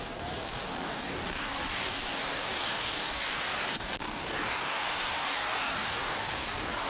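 Armattan F1-4B racing quadcopter's motors and propellers whining in flight, their pitch gliding up and down with throttle, under heavy wind rush on the onboard camera's microphone. There is a momentary drop in the sound near the end.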